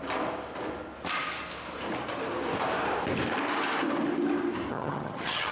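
Wooden furniture panels and metal desk legs being handled and set down on a concrete floor: several separate knocks and thuds, with a short ringing tone in the middle.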